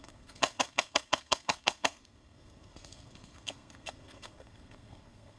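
Airsoft rifle firing a quick, evenly spaced string of about nine shots, roughly six a second, followed by a few fainter scattered shots.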